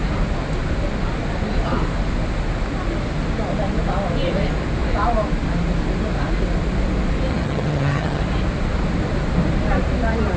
Beitou Park - In the rest of the tourists
26 October 2012, ~16:00